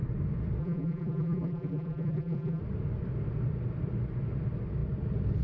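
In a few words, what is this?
car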